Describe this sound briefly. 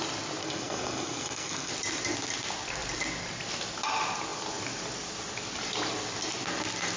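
Rice flour vadas deep-frying in hot oil, sizzling steadily, with sharp clicks and scrapes of a wire-mesh skimmer against the metal wok as the fried vadas are lifted out.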